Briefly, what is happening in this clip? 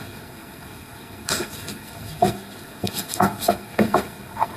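Short clicks and light knocks from hands handling a small plastic-cased woodburning station, its rocker power switch being flipped on and its burning pen and cord.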